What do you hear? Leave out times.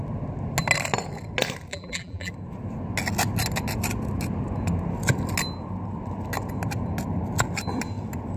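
A metal hand tool scraping and clicking against concrete as old filler is dug out of the joints between slabs.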